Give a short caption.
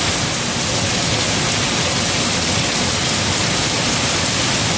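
Heavy rain falling steadily, a dense even hiss.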